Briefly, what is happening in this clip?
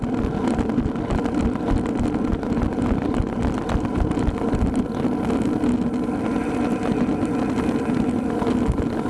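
Steady wind buffeting and road noise while riding in a road-bike peloton, with a constant low hum that holds the same pitch throughout.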